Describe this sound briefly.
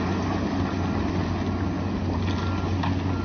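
Heavy diesel engines of a crawler excavator and a Komatsu D85EX bulldozer working in rock, a steady deep drone.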